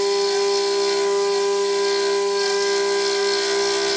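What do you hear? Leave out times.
Water-cooled spindle of a rotary stone CNC router carving a stone sculpture: a steady whine over the hiss of the bit cutting stone.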